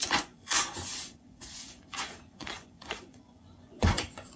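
Scattered knocks and light taps of kitchen tools and a peeled mango being handled and set down on a wooden cutting board, with a sharp knock just under a second in and the loudest near four seconds in.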